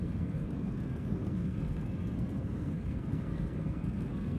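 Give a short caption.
Airbus A320 jet engines and airflow heard inside the cabin during taxi: a steady low hum over an even rushing noise, with a few faint clicks.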